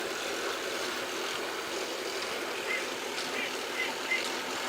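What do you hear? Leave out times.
Model diesel locomotive and freight wagons running along the layout track, a steady rolling noise.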